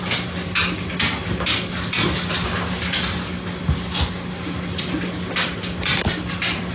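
Small, scattered clicks and rustles of people eating at a table: chewing, a paper napkin being handled and a spoon set down on a plate, over a steady low hum.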